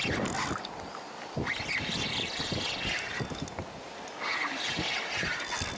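Irregular splashing and sloshing of water in short bursts, louder about two and five seconds in, as a hooked redfish is brought in close.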